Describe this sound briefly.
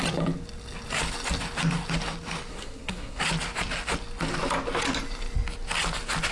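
A knife slicing a watermelon on a ceramic plate: a run of short, sharp cutting and scraping sounds.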